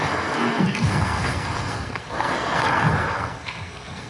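Bible pages being turned by the congregation, a soft rustle of paper that swells twice and fades near the end.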